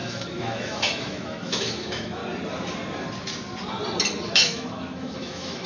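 Metal serving utensils and dishes clinking at a buffet counter: about five sharp clinks, the loudest a little past the middle, over low background chatter.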